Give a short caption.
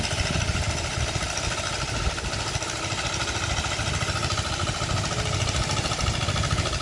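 Small engine of a two-wheel hand tractor working a flooded rice paddy, running steadily at a distance. A low, gusty rumble of wind on the microphone lies under it.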